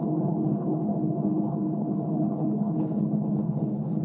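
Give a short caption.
A large 60-inch symphonic gong played continuously, a dense sustained wash of many overlapping tones.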